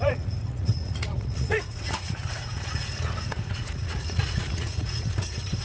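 Team of two draft mules hauling a weighted pulling sled across loose dirt, their hooves plodding, while the driver shouts 'hey' at them twice in the first two seconds.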